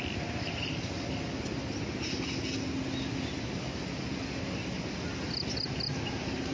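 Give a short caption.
Outdoor ambience of insects chirping in dense rapid trills.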